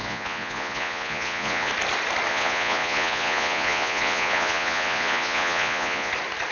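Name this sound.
applause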